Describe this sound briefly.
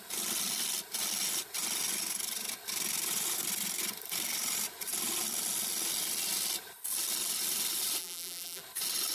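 Turning tool cutting a spinning segmented wood blank on a mini wood lathe, rounding it down.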